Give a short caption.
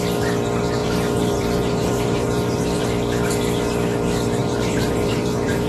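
Reef aquarium equipment running: the steady hum of the water pumps with water running and trickling through the tank's plumbing.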